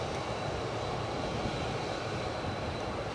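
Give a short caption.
Boeing 747-400F freighter's four turbofan engines running with a steady jet rumble and whine.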